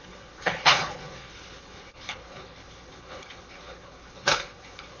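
An enamel cooking pot set down on an electric coil stove, with a couple of sharp clanks about a second in, light ticks after, and another knock near the end.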